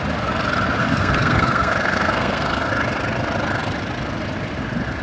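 Empty Transnet freight train rolling away along the track, a steady rumble with a higher ringing note in it that swells about two seconds in, then slowly fades as the train draws off.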